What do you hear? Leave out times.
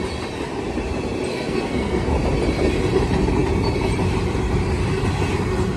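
Freight train's covered hopper and tank cars rolling past on the rails: a steady rumble and clatter of steel wheels, with a steady squealing tone from the wheels running through it.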